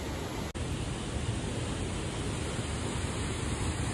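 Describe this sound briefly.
Steady rush of a river in full flow pouring over a weir and waterfall into white-water rapids.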